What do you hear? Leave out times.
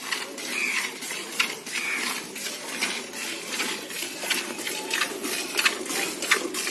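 A Murrah buffalo being milked by hand: short streams of milk squirting into a plastic bucket in a steady rhythm, one pull after another.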